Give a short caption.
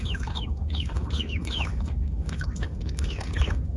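A group of domestic ducklings peeping: many short, high chirps in scattered clusters, over a low rumble.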